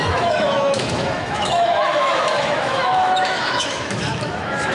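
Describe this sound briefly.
Volleyball rally in a gymnasium: several players' and spectators' voices calling out over one another, echoing in the large hall, with a few sharp hits of the ball.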